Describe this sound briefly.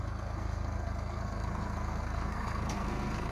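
Swaraj 744 XT tractor's three-cylinder diesel engine working hard, pulling a heavily loaded trailer so that the front wheels lift off the road.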